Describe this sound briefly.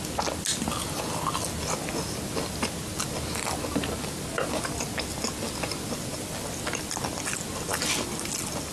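A person biting and chewing fried street food, with irregular sharp crunches and clicks of the bites and chewing.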